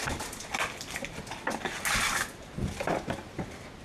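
Kitchen utensils and containers handled on a counter: a handful of sharp knocks and clatters, with a brief rustle about two seconds in.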